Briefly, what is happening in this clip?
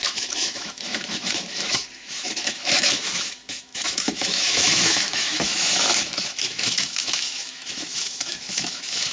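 Cardboard box inserts being pulled out and handled, with irregular rustling, scraping and tearing noises and plastic wrapping crinkling.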